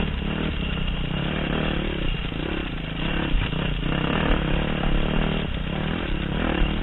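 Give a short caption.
Dirt bike engine running as it is ridden along a rough trail, with chassis clatter over the bumps.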